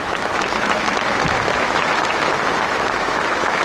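Concert audience applauding in a hall, the claps falling into a steady rhythm of about three to four a second.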